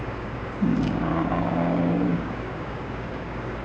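A man's voice humming a held, level "mmm" for about a second and a half, starting about a second in, with a couple of mouse clicks just before it, over a steady low background hum.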